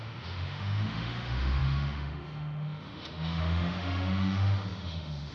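A motor vehicle's engine running, its low pitch rising and falling as it revs, over a steady hiss; it swells twice, around one and a half seconds in and again around three and a half to four and a half seconds in.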